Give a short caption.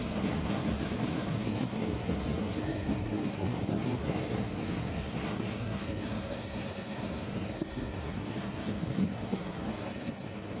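Freight train cars rolling past close by: a steady noise of steel wheels running on the rails, with clicking as the wheels pass over the rail joints.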